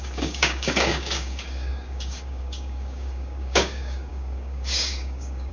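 Packaging being handled: a few light knocks and scrapes against the styrofoam packing, with a sharper knock about four seconds in, over a steady low hum.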